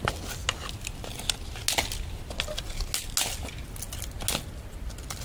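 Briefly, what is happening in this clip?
Dry twigs and branches snapped by hand into kindling.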